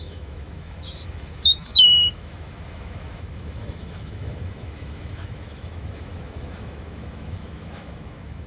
Newtons Cove, Weymouth, Dorset, UK - under trees at Newtons Cove
wildlife at Newtons Cove.